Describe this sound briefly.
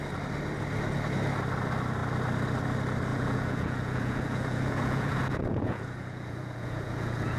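Snowmobile engine running steadily at cruising speed, heard from on board the moving machine.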